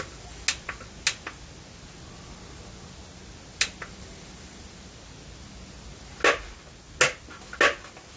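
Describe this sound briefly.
Sharp plastic clicks from the hard hat's headlamp controls as its light is switched and adjusted: about a dozen clicks, several in quick press-and-release pairs.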